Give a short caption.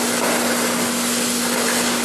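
DHC2000 oxy-acetylene cutting torch cutting steel plate.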